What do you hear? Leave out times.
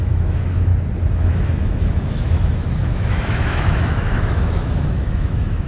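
Airliner cabin noise in flight.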